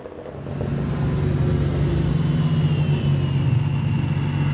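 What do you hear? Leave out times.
BMW E92 3 Series engines: one car accelerating hard, its revs climbing in pulls.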